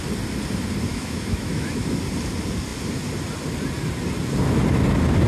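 Ocean surf breaking and washing up a sandy beach, a steady rush of noise that grows louder about three-quarters of the way through.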